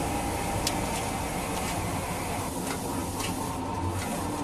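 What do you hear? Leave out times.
Ikarus 415 city bus under way, its DAF LT 160L diesel engine running with the steady whine of the ZF 4HP 500 automatic gearbox and occasional clicks and rattles from the body.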